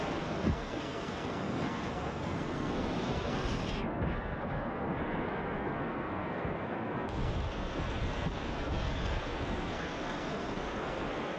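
Whitewater rapids rushing loudly around a kayak, heard from a camera riding just above the waves. From about four seconds in, for some three seconds, the sound turns muffled as water washes over the camera.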